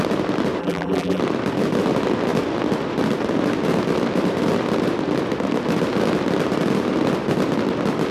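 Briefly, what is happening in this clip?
Fireworks going off continuously: a dense, rapid stream of crackles and pops with no pauses.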